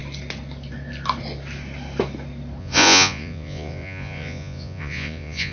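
A person chewing quietly with faint mouth clicks, and one short, sharp burst of breath about three seconds in.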